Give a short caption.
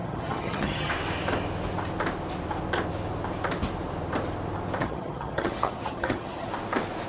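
Table tennis rally.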